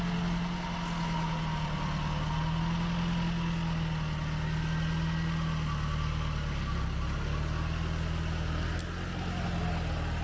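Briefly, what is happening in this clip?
UAZ 4x4's engine running under load as it drives through swamp water and mud, its pitch rising and falling as the throttle is worked.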